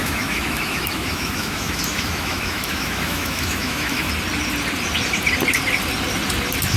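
Outdoor ambience: a steady low rumble with faint insect and bird chirps, including a short chirp about five and a half seconds in, and a few low bumps near the end.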